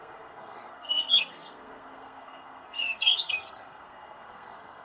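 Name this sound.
songbird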